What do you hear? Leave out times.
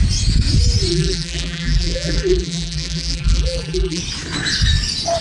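Domestic pigeons cooing in a loft.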